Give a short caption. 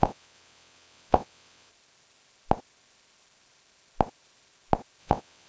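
Google TV menu navigation sound.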